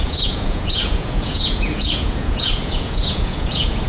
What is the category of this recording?
Sound effects > Animals